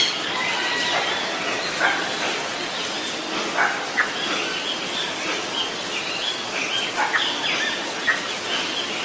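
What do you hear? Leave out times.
Parakeets chattering with scattered short chirps, broken by a few louder harsh screeches.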